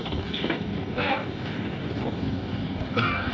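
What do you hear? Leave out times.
Outrigger boat's engine running steadily under way.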